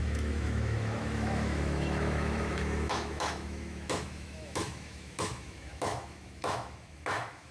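A low steady hum stops about two and a half seconds in. Then come hammer blows at an even pace, about three every two seconds, growing louder toward the end.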